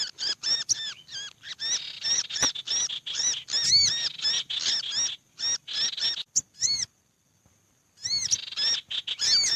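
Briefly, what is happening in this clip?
Bird-lure recording of small birds calling in an agitated, crowded chorus: common iora chattering, mixed with olive-backed sunbird and black-naped monarch calls, as rapid high chirps that overlap one another.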